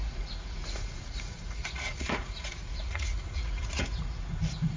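Two sharp knocks about a second and a half apart, the first the louder, as a metal hydraulic safety valve block is turned over and set down on a table top, with a few faint ticks of handling and a low steady hum underneath.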